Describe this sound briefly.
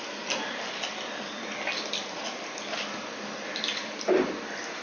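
Wet, sticky eating sounds of rice mixed with hilsa fish bhuna by hand: fingers squishing the rice against a steel plate and lip-smacking chewing, heard as scattered short wet clicks.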